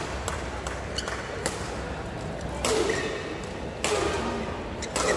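Badminton rally: rackets striking the shuttlecock in quick exchanges, with a sharp hit every half second or so at first, then three louder hits about a second apart near the end.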